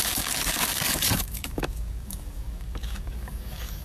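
Light crackles and clicks of eating fries from a paper bag, dense for the first second and a half, then a few scattered clicks over a quiet, steady car-interior hum.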